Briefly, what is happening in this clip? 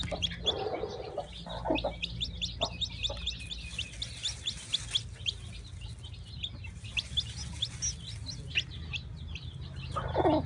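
A newly hatched chick peeping rapidly and repeatedly in high, short notes, with a hen's low clucks among them.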